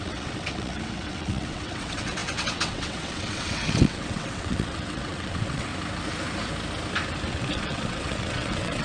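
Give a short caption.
Ford Ranger pickup's diesel engine running at low revs as the truck crawls over steel ramps.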